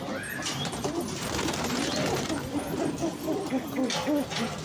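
Many domestic pigeons cooing, with low, overlapping coos repeating throughout. There are brief rustling bursts about one and a half and three and a half seconds in as birds are caught by hand in the cage.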